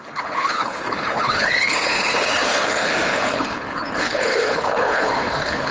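Radio-controlled monster truck with a wooden plow driving through slush on wet pavement: its motor whines, rising in pitch about one and a half seconds in as it speeds up, over the hiss of tyres and plow in the slush.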